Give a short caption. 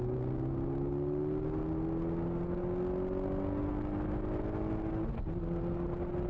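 Peugeot RCZ R's 1.6-litre turbocharged four-cylinder engine pulling hard under full acceleration in third gear, heard from inside the cabin. Its pitch rises steadily as the revs climb.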